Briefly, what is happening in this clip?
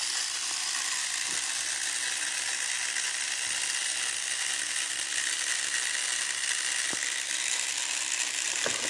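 Plastic clicks and knocks of a Tomy Trackmaster Diesel 10 toy train and its trucks being handled, over a steady hiss.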